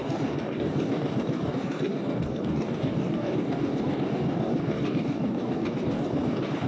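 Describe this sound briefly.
Small motor-driven outrigger boat's engine running steadily at a constant speed, with a rapid, even beat.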